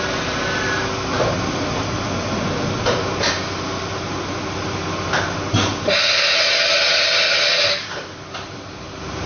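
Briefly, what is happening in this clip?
Smart 1565 CNC vertical machining center running with a steady mechanical hum.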